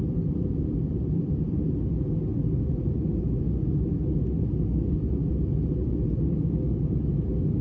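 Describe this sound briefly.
Steady, loud, low rumble of an Airbus A321 heard inside the passenger cabin in flight: engine and airflow noise that stays level throughout.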